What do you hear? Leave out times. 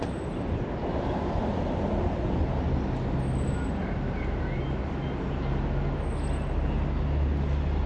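Street traffic.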